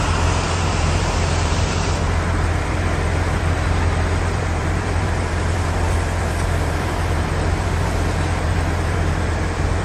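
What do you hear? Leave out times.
Steady outdoor background noise.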